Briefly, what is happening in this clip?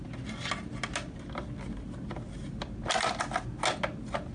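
Plastic back cover and housing of a wireless alarm control panel handled and fitted together: scattered clicks and clacks.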